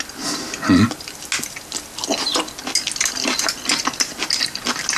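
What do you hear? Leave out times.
Black plastic fork stirring and scooping saucy sauerkraut in a paper cup: faint wet squelches and small scattered clicks.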